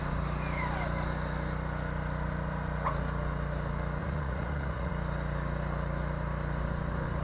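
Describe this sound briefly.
Earthquake Victory rear-tine tiller's small gas engine running steadily under load as the tines dig into grass sod.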